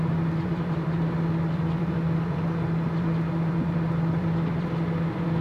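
Microwave oven running with a steady hum, heating an epoxy resin blank with popcorn kernels cast in it; no kernels pop.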